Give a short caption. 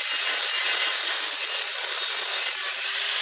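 Hand-held electric angle grinder running under load, its metal grinding disc grinding the corners of a metal tractor drawbar piece. A steady motor whine over the rasp of the disc.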